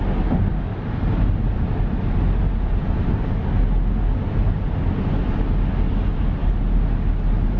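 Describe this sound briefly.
Steady road noise of a car driving on a highway, a low rumble of tyres and engine heard from inside the car.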